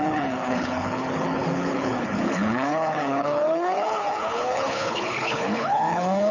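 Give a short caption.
Supercar engines accelerating hard.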